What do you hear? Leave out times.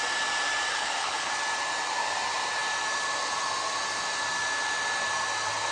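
Handheld hair dryers blowing steadily to dry fresh paint on plaster frames faster.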